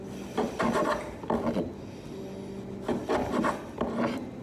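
Kitchen knife sawing through the crusts of stacked sandwich bread against a wooden cutting board, trimming the edges off. The rasping strokes come in four short bursts, at about one, one and a half, three and four seconds in.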